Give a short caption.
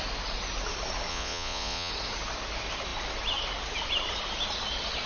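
Birds chirping: short, high calls repeated on and off throughout, over a steady background hiss.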